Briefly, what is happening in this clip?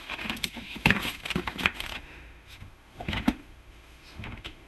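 Plastic bags rustling and crinkling as a hand handles wrapped items in a plastic storage crate, with scattered plastic clicks and knocks.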